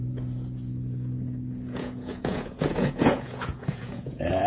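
Steak knife sawing through the packing tape along a cardboard box's seam: irregular scraping and tearing strokes that start about two seconds in.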